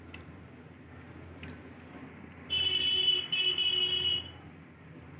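A loud, high-pitched horn tone sounds in two blasts with a short break, starting nearly two and a half seconds in and lasting about a second and a half. Before it, a few faint metal clicks of a wrench tightening bolts sit over a steady low hum.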